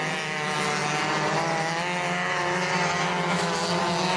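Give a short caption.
Several mini stock race cars running laps on an oval track, their engines overlapping and rising and falling in pitch as they accelerate and pass by.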